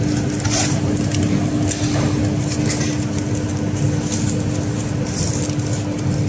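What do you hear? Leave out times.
Plastic packaging film rustling and crinkling now and then as it is pulled and threaded by hand through a packing machine's rollers, over a steady low hum.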